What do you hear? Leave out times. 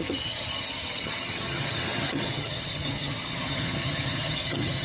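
A few sharp clicks and knocks from an aluminium pannier box's quick-release lock and mounting as a key is turned and the box is worked loose from its steel bracket, over a steady background hum of workshop machinery.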